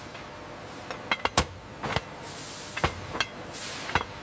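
Factory ambience: irregular metallic knocks and clinks, about ten in four and a half seconds, over a steady background noise, with two short hisses about two and a half and four seconds in.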